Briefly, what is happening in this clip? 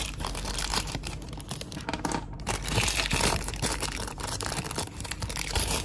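Pink foil blind-bag wrappers of L.O.L. Surprise pet toys crinkling and tearing as they are pulled open by hand, in irregular bursts with short pauses.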